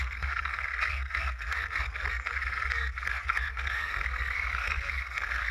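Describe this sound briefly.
RC buggy driving, heard from a camera mounted on the car: a motor and drivetrain whine that rises and falls in pitch with the throttle, over a constant low rumble of vibration on the camera housing.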